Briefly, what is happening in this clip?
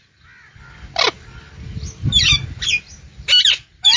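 Amazon parrot squawking.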